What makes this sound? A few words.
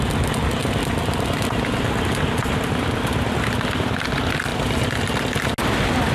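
outdoor ambience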